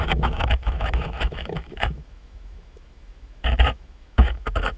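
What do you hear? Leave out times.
Bursts of scraping and clicking with dull low knocks, heard underwater through a GoPro's waterproof housing, in irregular clusters with quieter gaps between them: the camera housing rubbing and bumping as it is moved along the sandy bottom.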